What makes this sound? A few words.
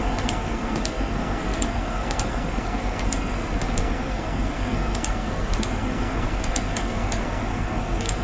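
computer mouse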